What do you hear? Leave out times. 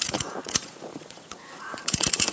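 Rapid metallic clicking and rattling as a ratchet tensioner on a steel cable line is worked, in several short bursts.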